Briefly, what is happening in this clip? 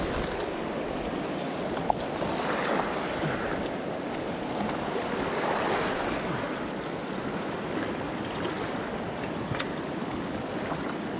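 Swift mountain river current rushing steadily over rocks and around a wading angler.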